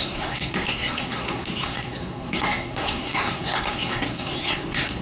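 Stirring a wet mixture of canned salmon, milk and egg in a ceramic mixing bowl: irregular clinks and scrapes against the bowl, about two a second, the sharpest one just after the start.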